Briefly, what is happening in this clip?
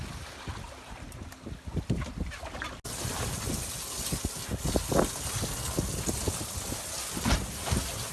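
Wind gusting over the microphone aboard a small boat at sea, with water moving against the hull.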